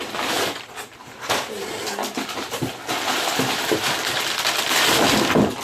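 Brown packing paper rustling as it is pulled out of a cardboard shipping box, loudest near the end.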